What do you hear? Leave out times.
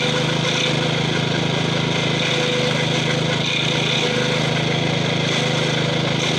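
Gravely 5640 walk-behind tractor's 12 hp Kohler engine running steadily under load, driving a stump-grinder wheel cutting into a tree stump.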